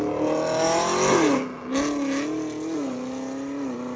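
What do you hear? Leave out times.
Car engines passing on the road.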